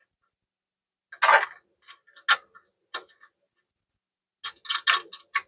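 Small metal clicks and ticks from a threaded coax cable plug being screwed onto the transmitter's antenna socket by hand. A few single clicks come first, then a quick run of clicks near the end.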